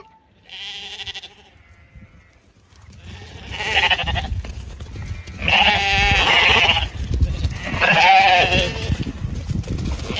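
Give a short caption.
Zwartbles sheep bleating.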